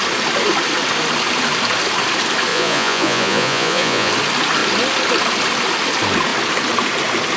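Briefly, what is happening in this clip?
A small forest stream running over rocks, a steady rushing and trickling of water, with faint voices in the background.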